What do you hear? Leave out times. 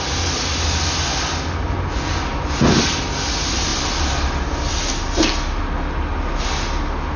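Workshop background.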